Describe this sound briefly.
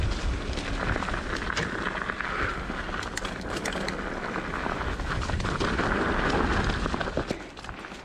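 Mountain bike descending a rutted, rocky dirt trail: a continuous rough rumble of tyres over dirt and rocks, with many sharp knocks and rattles from the bike.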